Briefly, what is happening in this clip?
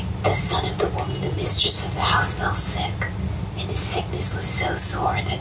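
A person whispering Bible verses aloud: soft breathy phrases with sharp hissing s-sounds and short pauses between them.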